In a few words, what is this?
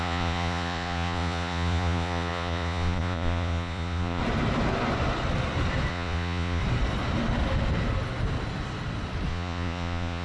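tram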